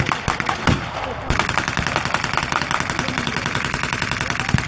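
Machine gun firing blanks in one long rapid burst of about three and a half seconds. A few scattered single shots come before it.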